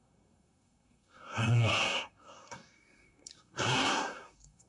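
A man's voice letting out two loud, breathy sighs, about two seconds apart, with his mouth full of ice cream sandwich.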